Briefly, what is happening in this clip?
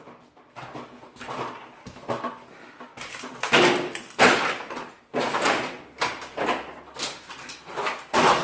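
Irregular knocks, clatter and scraping as demolished wooden ceiling boards and debris are handled and dropped.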